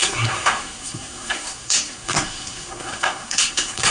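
Glossy football trading cards being handled: a few faint, irregular clicks and taps as cards are flipped through and set down.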